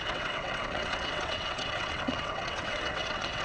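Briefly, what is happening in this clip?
Motorized display turntable running steadily: a constant whir with a faint high whine and a few faint ticks.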